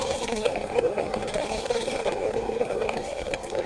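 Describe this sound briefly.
Boosted electric skateboard rolling fast on pavement: a steady hum from its wheels and motor, with wind buffeting the microphone.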